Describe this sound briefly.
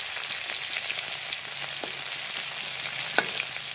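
Food frying in oil in a pan with a steady sizzle, broken by a few sharp clicks of a spatula against the pan as the pieces are turned over.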